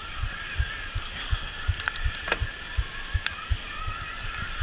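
Trek Slash 8 mountain bike descending wet, rough singletrack: frequent low thumps and jolts as it rolls over the trail, a few sharp clicks and knocks, and a wavering high squeal running throughout.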